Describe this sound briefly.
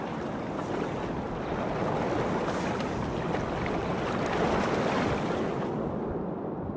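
Moving water.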